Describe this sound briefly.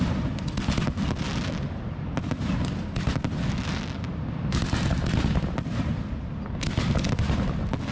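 Fireworks display: aerial shells bursting in quick volleys.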